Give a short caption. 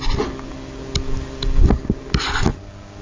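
Stylus writing on a tablet screen: irregular sharp taps and short scratchy strokes as a word is handwritten.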